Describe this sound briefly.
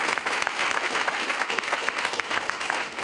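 Audience applauding.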